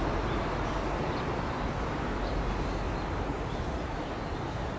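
Steady low outdoor background rumble, with a few faint, short bird chirps scattered through it.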